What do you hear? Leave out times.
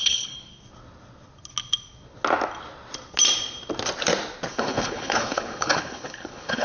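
Steel wrenches clinking and clanking against gas pipe fittings and each other while the pipe is worked off the furnace gas valve and the tools are set down, in irregular clusters of sharp metallic knocks.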